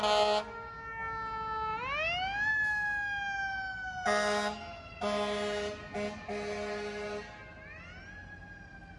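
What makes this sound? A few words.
fire truck siren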